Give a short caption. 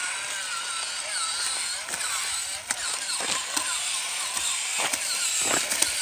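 Terra Climber remote-control toy's small electric drive motors and gears whining, the pitch wavering up and down as it drives.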